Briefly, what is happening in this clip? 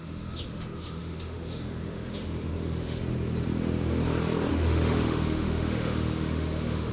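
Street traffic on a town road.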